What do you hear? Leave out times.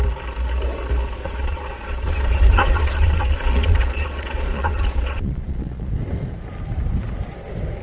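Wind buffeting an action camera's microphone while riding a mountain bike, with the clatter and rattle of the bike over rough ground.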